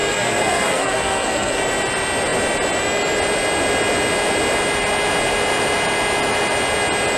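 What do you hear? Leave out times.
Electric motor and propeller of a Wing Wing Z-84 flying wing whining steadily in flight, heard from the onboard camera with wind rushing over the microphone.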